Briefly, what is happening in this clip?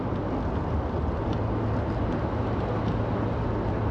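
Steady drone of a small car's engine and tyres running through slush on the road, heard from inside the cabin.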